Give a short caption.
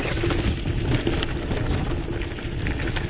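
Mountain bike rolling along a dirt and gravel singletrack, picked up by the on-board camera as a steady rough rumble of tyres and wind, with scattered small clicks and rattles from the bike and stones.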